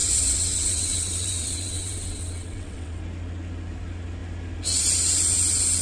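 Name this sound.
shushing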